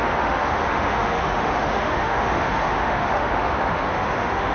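Distant road traffic: tyres and engines of many cars blending into one steady, even wash of noise, with no single vehicle standing out.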